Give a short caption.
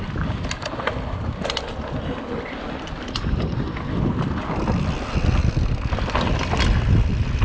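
Wind buffeting the microphone over the rumble of mountain bike tyres on a dirt trail, with scattered clicks and rattles.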